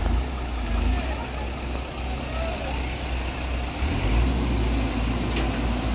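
Heavy diesel vehicle engine labouring under load in a recovery of a stuck truck, its low rumble getting stronger and deeper about three and a half seconds in as it works harder.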